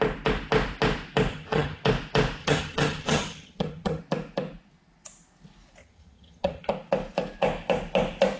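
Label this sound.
ratchet wrench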